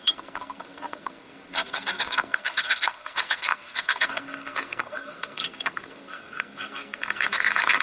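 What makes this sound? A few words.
knife cutting cardboard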